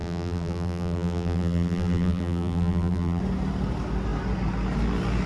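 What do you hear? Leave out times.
Steady engine noise of road traffic, with vehicle engines droning.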